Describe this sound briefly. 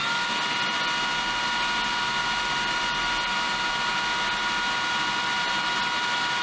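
Bosch Unlimited cordless vacuum's handheld unit switched on at its minimum suction setting.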